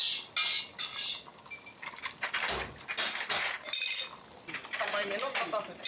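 Ramen kitchen clatter: metal utensils, noodle baskets and bowls clinking and knocking, with a longer noisy rush around the middle and a voice near the end.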